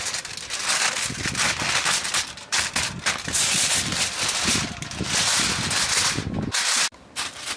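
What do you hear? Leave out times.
Blood cockle shells clattering as they are poured from a metal bowl onto aluminium foil and tossed by hand with herbs, with the foil crinkling under them.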